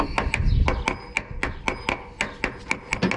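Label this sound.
hammer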